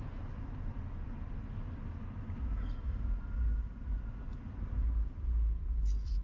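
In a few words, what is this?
car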